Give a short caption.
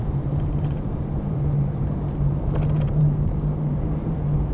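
Bicycle rolling along paved promenade, with steady wind and tyre noise on the action camera and a few sharp clicks.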